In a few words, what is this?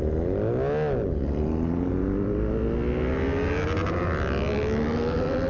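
motorcycle engine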